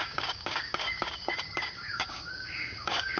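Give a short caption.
Meat cleaver chopping rapidly on a wooden chopping board, mincing grilled meat with herbs.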